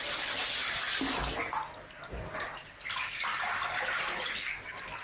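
Kitchen tap running into a plastic sieve of couscous grain while a hand swishes it; the flow stops about one and a half seconds in, and water then drains, drips and sloshes out of the sieve.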